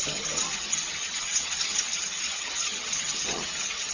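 Masala-coated chicken pieces frying in oil in a clay pot: a steady sizzle with small crackles.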